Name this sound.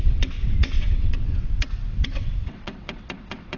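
knocking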